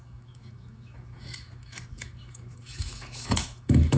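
Plastic pry tool clicking and scraping as it levers at an iPhone 2G battery held down by glue: faint ticks at first, then a few loud scrapes and knocks near the end.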